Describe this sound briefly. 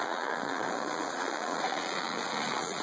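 Steady rushing, scraping noise of edges and base sliding downhill over packed, groomed snow.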